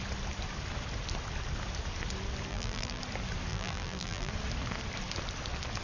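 Steady rain-like hiss with many scattered crackles, over a faint pitched tone that drifts underneath.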